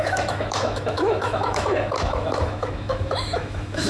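Several people chuckling and laughing in short bursts, with a few brief voice sounds mixed in.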